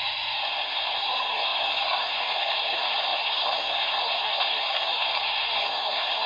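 Steam hiss from the sound decoder of a Trix Union Pacific Challenger model locomotive, played through its small speaker. It swells in at once, holds steady for about eight seconds and fades out near the end.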